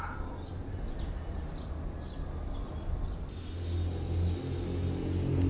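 A small dog barks once, sharply, right at the start. After it a steady low rumble carries on, with faint short high chirps.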